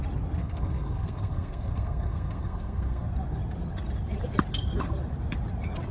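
Tennis ball struck by a racket during a rally: a sharp pop about four and a half seconds in, with a few fainter clicks around it, over a steady low background rumble.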